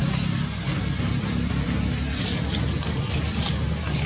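A motor engine running steadily as a low, even hum, with a few brief crackles in the second half.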